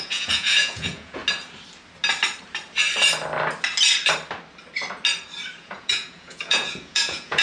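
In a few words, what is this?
cutlery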